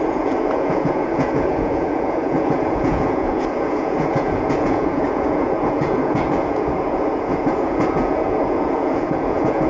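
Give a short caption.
Train running steadily on rails.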